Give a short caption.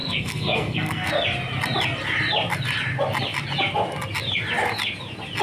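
Chickens clucking steadily in the background.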